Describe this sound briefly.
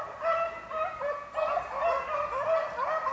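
A pack of beagles baying in full cry while running a rabbit, many voices overlapping.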